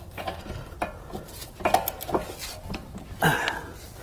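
Scattered metal clicks and clinks of a ratchet and 14 mm socket working on a rear brake caliper bracket bolt that is seized tight and will not break loose.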